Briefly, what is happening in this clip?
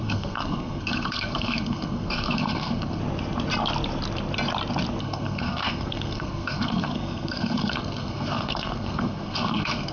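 Wet squelching of a hand kneading raw chicken pieces into a thick yogurt-and-spice marinade in a metal pot: an irregular run of small smacks and clicks.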